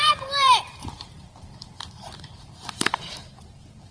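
A child says a few words at the start, then scattered small clicks and crinkles as a tape-wrapped cup and its packaging are handled.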